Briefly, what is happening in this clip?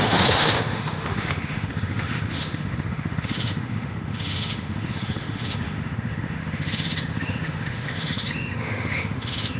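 Outdoor farm ambience: scattered short bird chirps and calls over a steady low background noise.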